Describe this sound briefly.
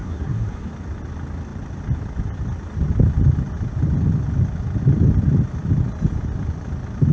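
Cummins ISC 8.3L inline-six diesel of a Ford F800 truck running at low speed as an uneven low rumble, with swells that suggest wind buffeting the microphone.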